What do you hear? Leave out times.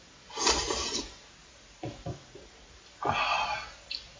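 Close-up eating sounds of a man eating thick ramen noodles: several short slurps and chewing noises.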